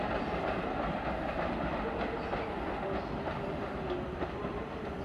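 Freight train of covered hopper wagons rolling away over the switches, its wheels clicking and clattering over rail joints and crossing frogs in a rapid, irregular clatter that slowly fades. A faint steady wheel squeal joins about one and a half seconds in.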